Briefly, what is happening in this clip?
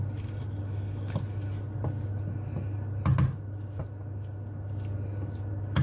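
Wooden spoon stirring chunky mixed vegetables through a wet tomato stew in a nonstick pan, with small wet clicks and scrapes over a steady low hum.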